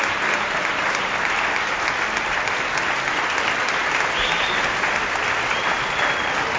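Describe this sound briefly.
Large concert-hall audience and orchestra applauding: dense, even clapping that holds steady throughout, with a few faint voices calling out over it.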